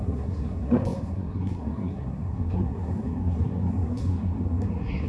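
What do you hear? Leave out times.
Commuter train running along the track, heard from inside the passenger car as a steady low rumble. A few faint clicks sound over it.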